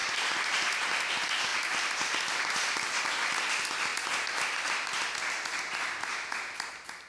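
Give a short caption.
Audience applauding steadily.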